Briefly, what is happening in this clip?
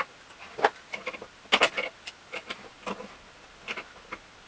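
Scattered light knocks and clacks of old wooden table parts being handled and taken apart by hand, some coming in quick clusters.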